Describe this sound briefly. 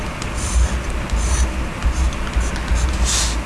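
A colored pencil scratching on painted paper in short, irregular strokes, over a low steady hum.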